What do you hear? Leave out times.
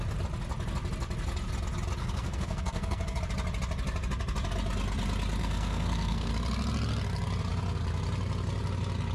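A car engine running loud with its exhaust pulsing steadily.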